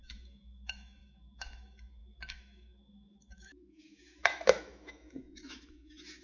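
Silicone spatula tapping lightly against a glass bowl, roughly once a second, as custard cream is scraped into it. A little over halfway through comes a single louder knock as a lid is set on the bowl, followed by faint rubbing as it is pressed down.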